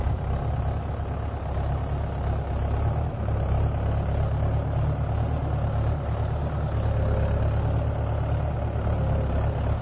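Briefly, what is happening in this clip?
Diesel engine of a Mahindra 575 DI tractor running steadily while it pulls a fully loaded sugarcane trolley over a field.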